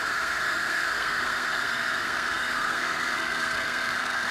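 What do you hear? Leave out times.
1956 Johnson 15 hp two-stroke twin outboard motor running fast under way, loud and steady over the rush of its spray.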